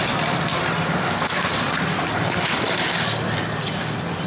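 Plastic wheels of a baby walker rolling over a tiled floor: a steady rolling noise with a few sharp clicks, easing off a little near the end.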